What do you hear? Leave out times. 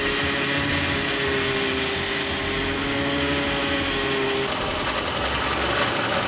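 1987 Toyota 4Runner's 22RE four-cylinder engine running at idle, freshly started after a steering box and power steering line replacement.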